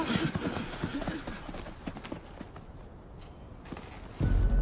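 Many quick footfalls with a clatter of armour as a group of soldiers runs off, thinning out and fading over the first two seconds. A low steady drone comes in near the end.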